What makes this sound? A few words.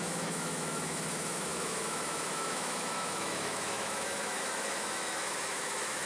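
diesel train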